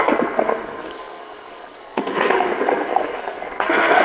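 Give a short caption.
Automatic gunfire from machine guns in four bursts.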